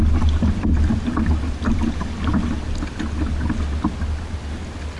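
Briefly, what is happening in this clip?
Kayak paddling on a slow river: paddle strokes dipping and splashing and water lapping at the hull, with a low rumble underneath.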